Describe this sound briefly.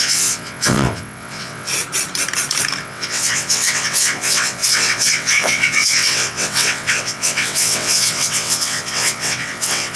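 Aerosol spray paint cans hissing in many short, rapid bursts.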